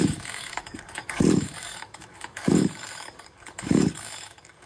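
Two-stroke 58cc chainsaw being cranked with its recoil starter on choke: five quick pulls about a second and a quarter apart, the cord whirring and the engine turning over without firing. It does not catch even with petrol poured into the cylinder, because its piston is scored and its rings are seized.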